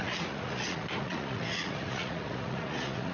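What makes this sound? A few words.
spatula scraping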